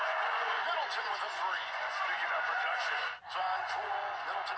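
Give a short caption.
Basketball TV broadcast audio playing in the room: a commentator talking over steady arena crowd noise.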